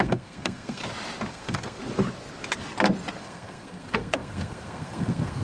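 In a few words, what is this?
handling noise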